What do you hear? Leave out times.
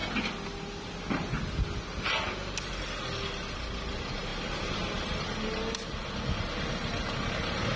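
Diesel engines of a Hitachi hydraulic excavator and a Mitsubishi Canter dump truck running steadily, with a faint steady whine and several sharp metallic clanks.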